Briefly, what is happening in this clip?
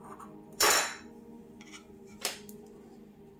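Plastic utensils and containers being set down on a hard tabletop. A sharp knock comes first.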